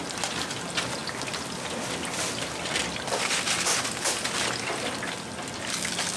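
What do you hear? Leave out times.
Food deep-frying in hot oil: a steady sizzle with frequent sharp crackles.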